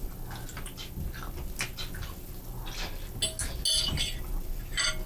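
A metal fork clicking and scraping against a dinner plate, with a few ringing clinks about three and a half seconds in and another clink near the end.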